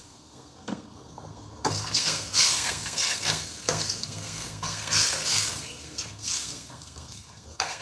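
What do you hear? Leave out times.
A spoon or spatula stirring crab curry in a cooking pot, scraping and clattering against the pot in irregular strokes.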